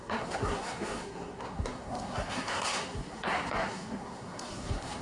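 Kitchen utensils and cookware handled on a worktop: a few scattered knocks and clinks of pots, dishes and cutlery, over a steady low hum.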